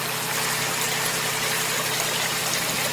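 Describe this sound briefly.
Small shallow creek flowing over a gravel bed: a steady, even rush of running water.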